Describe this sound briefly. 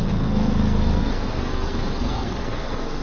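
Cabin noise inside a passenger van: steady engine drone and road rumble.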